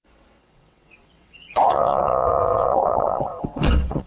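A held pitched tone starting about two thirds of a second in and lasting about two seconds, then a short low thump just before the end.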